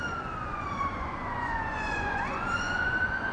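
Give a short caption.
Emergency vehicle siren in a slow wail.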